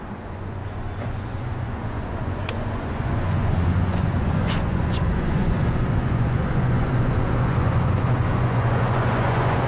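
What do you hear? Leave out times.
A motor vehicle engine running steadily, with road traffic noise.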